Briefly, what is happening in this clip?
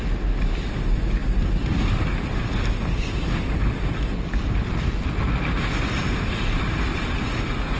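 Wind buffeting the microphone with water lapping and splashing against a plastic fishing kayak's hull on choppy water.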